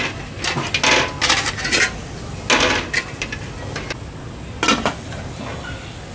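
Duck eggs clinking against a metal colander and an aluminium pot as they are set into the water, a run of short clatters. About four and a half seconds in comes the loudest single clank, as the pot's aluminium lid goes on.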